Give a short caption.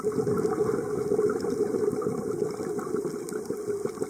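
Underwater sound picked up by a camera on the reef: a muffled, steady rush of water.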